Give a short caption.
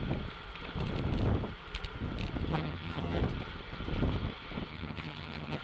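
Wind buffeting an action camera's microphone on a bicycle riding in a road-race peloton, in irregular low rumbling gusts over a steady rush of air and tyre noise.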